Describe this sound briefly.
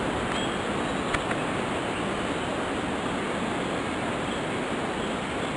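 Steady rush of a shallow stream running over stones in a rocky, flood-scoured bed.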